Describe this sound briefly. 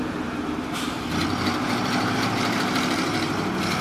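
Fire trucks' engines running as they drive in and manoeuvre.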